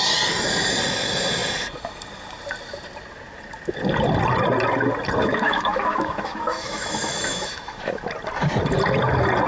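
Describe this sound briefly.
Scuba regulator breathing, heard underwater: a short hiss on each inhalation alternating with a burst of bubbling on each exhalation, about five breaths.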